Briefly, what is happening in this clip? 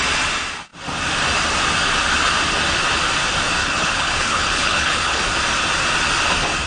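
Steady rumble and hiss of a moving LHB passenger train heard from inside the coach, in two clips joined by a sudden cut.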